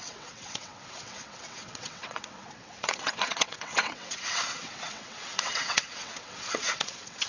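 Hands mixing flour, water and oil into pizza dough in a metal camping pot: irregular scraping, squishing and rustling with clicks against the pot, busier in the second half, along with rustle of jacket sleeves.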